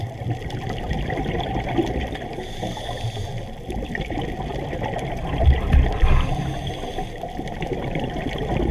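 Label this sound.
scuba bubbles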